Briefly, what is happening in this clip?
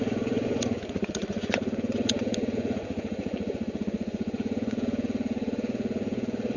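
ATV engine running at low, fairly steady revs as the quad picks its way down a rough, rocky trail.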